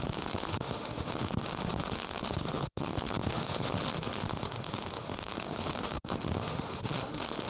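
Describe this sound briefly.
Harsh, dense crackling noise from a lavalier microphone recording, cut by several sudden dropouts to complete silence.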